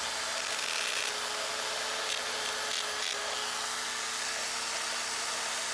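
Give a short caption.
Handheld power drill with a masonry bit running steadily against hard stabilized compressed earth block, a steady motor whine over grinding, to cut a recess for an electrical box.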